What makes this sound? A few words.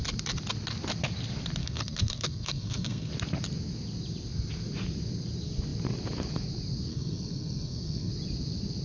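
cicada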